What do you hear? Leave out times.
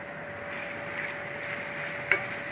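Diced raw chicken breast sizzling in a frying pan with onion and bell pepper, with a spatula scraping and tapping the pan as the pieces are stirred.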